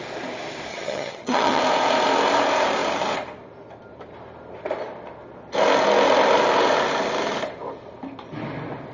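Handheld pneumatic tool on an air hose running in two bursts of about two seconds each, driving fasteners into the spreader's handle frame, over steady factory background noise.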